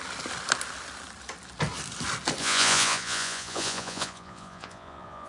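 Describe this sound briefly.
Chicken grit poured from a bag into a plastic scoop of feed: a dry, gritty hiss of grains with small clicks, in two pours.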